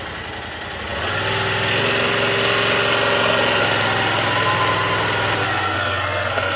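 Yamaha Wolverine side-by-side's engine running quietly, then about one and a half seconds in it gets louder and holds a steady pace as the machine drives along the trail, with a thin steady whine.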